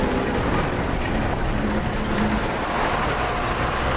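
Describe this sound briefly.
Bus running on the road: steady engine and road noise with wind rushing past an open window.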